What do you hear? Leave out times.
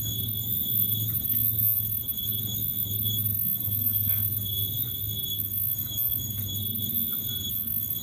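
Insects droning one continuous high-pitched tone, with a low rumble underneath and a few faint clicks.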